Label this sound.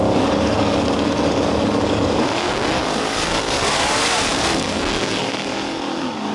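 race car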